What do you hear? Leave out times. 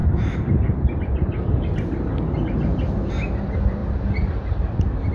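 Australian magpies calling.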